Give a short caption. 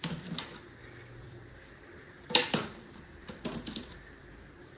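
Kitchen dishes and utensils handled while breakfast is served up: a few separate clinks and knocks.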